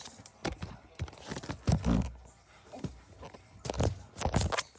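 Handling noise from a phone being moved and set in place: fingers and objects knocking and rubbing against its microphone. There are irregular clicks, a heavier thump about two seconds in, and a cluster of knocks about four seconds in.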